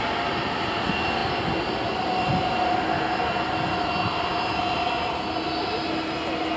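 Jet engines of a KLM Boeing 737 landing, heard from across the airfield: a steady rushing whine with a faint held tone that stays even as the aircraft touches down.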